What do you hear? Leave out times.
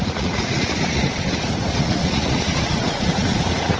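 Tyne and Wear Metro train running along the platform.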